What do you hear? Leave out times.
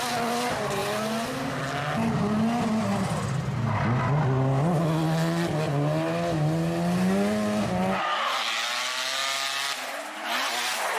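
Mazda RX-7 FD drift cars' twin-rotor rotary engines revving up and down through a drift, with tyres squealing and skidding.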